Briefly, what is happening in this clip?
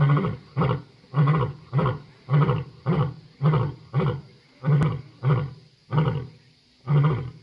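Lion roaring.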